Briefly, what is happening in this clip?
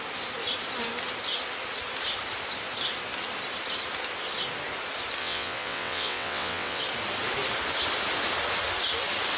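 Honeybee swarm buzzing around and on a person wearing a bee beard, with short high chirps repeating over it.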